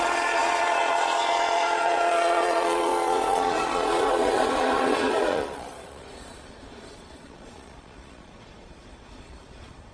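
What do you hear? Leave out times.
Union Pacific freight locomotive's multi-note air horn sounding the grade-crossing signal.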